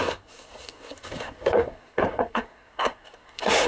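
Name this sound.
drill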